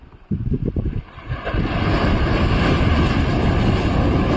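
Sea waves breaking and washing against a rocky breakwater, with gusty wind buffeting the microphone. The surf noise swells up about one and a half seconds in and then holds steady.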